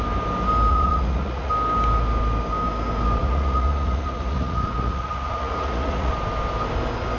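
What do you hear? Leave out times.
Heavy rotator tow truck's diesel engine running steadily at work.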